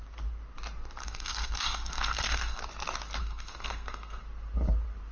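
Trading-card pack wrapper crinkling as it is torn open by hand, densest about one and a half to two and a half seconds in, with scattered light clicks of the cards being handled.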